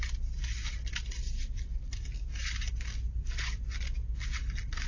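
Scissors cutting a strip of crepe-paper streamer lengthwise: a steady run of snips, about two to three a second.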